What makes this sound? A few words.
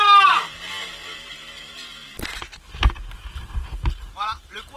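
dirt bike engine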